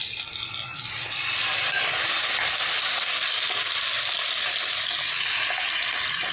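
Yogurt-marinated chicken hitting hot butter and oil in a wok and frying: a sizzle that swells about one and a half seconds in and then holds steady, with a few small pops.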